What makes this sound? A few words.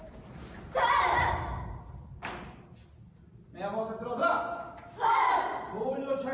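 children shouting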